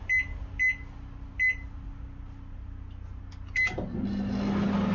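Microwave oven control panel beeping three times as the cooking time is keyed in, then a fourth beep near four seconds in as it is started, followed by the oven's steady hum as it begins running.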